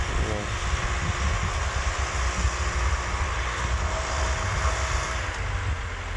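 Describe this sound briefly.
Farm tractor's diesel engine running under load as it pulls a ridging implement through dry soil, a steady low rumble.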